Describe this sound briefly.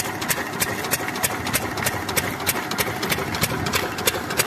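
Stationary single-cylinder diesel pump-set engine with twin flywheels running steadily under load, driving an irrigation pump. It runs with a fast, even beat that does not change in speed.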